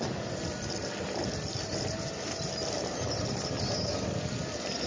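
A 12,500-pound electric winch running steadily under load, pulling the hide off a whitetail deer carcass.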